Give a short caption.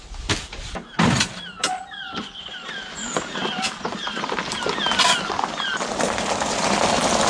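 Camping gear being handled and packed away.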